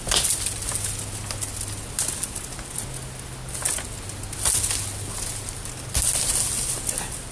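Twigs and cut hazel branches snapping and rustling as they are pulled and worked loose by hand from a coppice stool. A few sharp cracks, the loudest about half a second in, others near the middle and about two-thirds through, with quieter rustling between.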